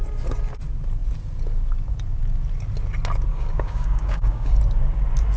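Close-miked chewing of takeout chicken and fried rice, with scattered wet mouth clicks and smacks, over a steady low rumble.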